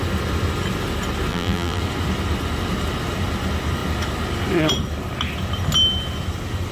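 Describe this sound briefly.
Steady electric-motor hum of shop machinery with a few fixed tones running through.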